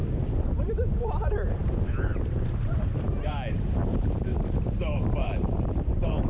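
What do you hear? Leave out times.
Strong wind buffeting the camera microphone, a steady low rumble that covers everything, with short high calls from voices breaking through now and then.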